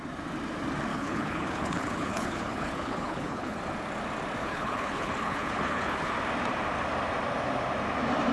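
Fire engine driving towards the listener along a road: a steady diesel engine rumble with tyre and road noise, fading in at the start.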